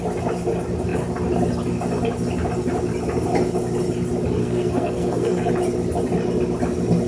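Water trickling and bubbling steadily over a low, even hum, with a few faint ticks, typical of aquarium equipment running.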